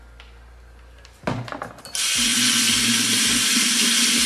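A few light knocks, then a kitchen faucet turned on about one and a half seconds in, its water running steadily into a stainless steel sink over hands being washed with dish soap.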